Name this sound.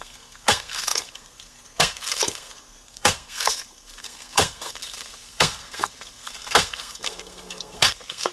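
machete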